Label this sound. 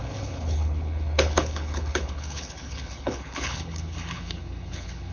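strainer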